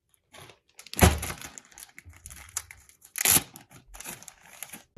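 Plastic zip-top bag crinkling as hands open it and reach inside, with two louder rustles, about a second in and about three and a half seconds in.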